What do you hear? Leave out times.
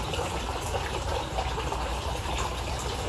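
Steady running, trickling water, with a low steady hum beneath it.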